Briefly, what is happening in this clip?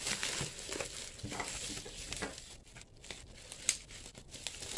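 Bubble wrap and a plastic bag crinkling and rustling as they are handled and pulled off an item, with irregular sharp crackles throughout.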